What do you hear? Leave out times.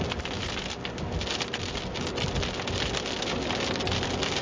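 Rain drumming on a car's roof and windscreen, heard from inside the moving car.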